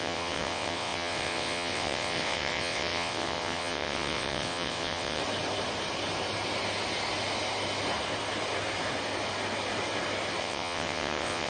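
Hair dryer running steadily, blowing air in an even hiss with a low hum under it.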